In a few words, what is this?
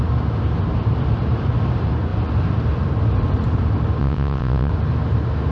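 car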